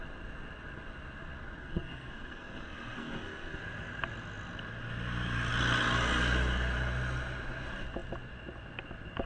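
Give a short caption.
Motor vehicles passing a moving bicycle over steady road and wind noise.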